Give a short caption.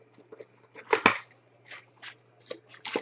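Foil wrappers of Topps Gold Label trading-card packs being handled and torn open: irregular crinkling, tearing and rustling.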